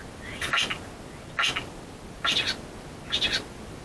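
Spirit box putting out four short, choppy bursts of scanned radio sound, about one a second, the first two the loudest.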